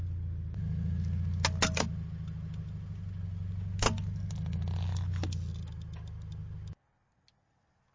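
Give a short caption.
A car engine idling low and steady while the tyre creeps over objects.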